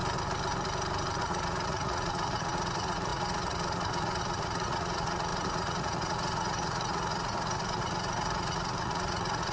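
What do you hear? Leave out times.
Honda NSR250R's two-stroke V-twin idling steadily at a standstill, with a rough, broken-sounding note.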